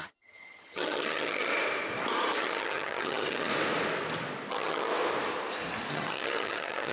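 Squash rally: the ball is struck by rackets and hits the court walls, giving sharp knocks about every second or so that echo around the enclosed court.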